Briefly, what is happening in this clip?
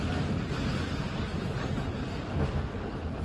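Steady running noise inside a moving R160B subway car with Siemens propulsion, mostly a low rumble from the wheels on the rails and the car body.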